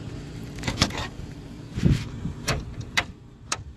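A clear plastic sensor cover being pushed into a plastic truck grille: a handful of sharp plastic clicks and taps, spread over a few seconds, as it is pressed onto its slots and pins.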